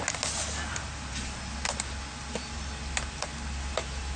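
Light, sharp clicks and ticks at irregular intervals, about eight in five seconds, over a faint low steady rumble.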